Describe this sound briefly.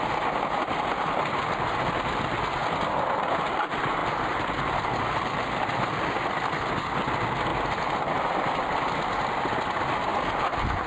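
S&S Power wooden roller coaster train running at speed along its wooden track, heard from the front seat: a loud, steady rush of wheel noise.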